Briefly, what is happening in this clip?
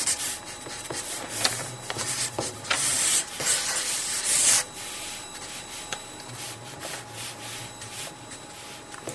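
Felt-tip marker scratching across paper in a run of short strokes and a few longer sweeps.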